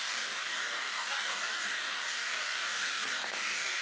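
Steady rushing noise aboard a moving ferry, wind and water wash going past, with a few faint clicks about three and a half seconds in.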